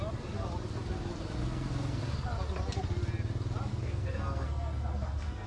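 Voices of people talking in an open-air market, with a motor vehicle's engine running underneath as a low hum that grows louder from about one and a half seconds in.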